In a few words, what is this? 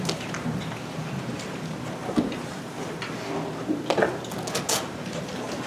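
clicks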